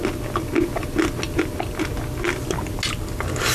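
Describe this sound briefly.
Close-miked eating of a chocolate-coated Magnum ice cream bar: a steady run of small crunches and crackles as the chocolate shell is chewed.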